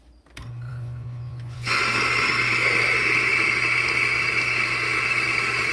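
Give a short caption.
Eureka Mignon Zero electric coffee grinder grinding an 18 g dose of espresso beans.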